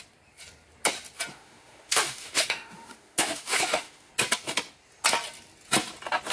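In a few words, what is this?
shovel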